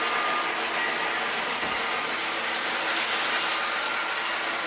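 Three-rail O-gauge model train running on its track: a steady mechanical sound of metal wheels on the rails and motor gearing.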